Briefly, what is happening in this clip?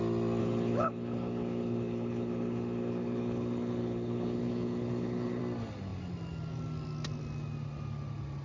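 Quad bike (ATV) engine running.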